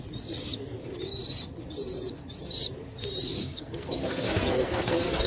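Domestic pigeons calling: repeated short, high, wavering squeaky calls, with low cooing growing stronger from about two-thirds of the way in.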